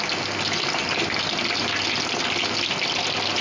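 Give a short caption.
Chicken leg pieces deep-frying in hot oil in a kadhai: a steady, dense crackle and sizzle of bubbling oil. The pieces are being turned over in the oil with a spatula.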